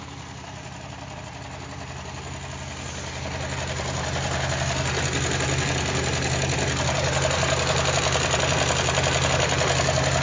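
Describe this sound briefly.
Jeep Wrangler idling with a rapid ticking from the transmission and transfer case. The owner wants this tick or clank diagnosed as a possible fault.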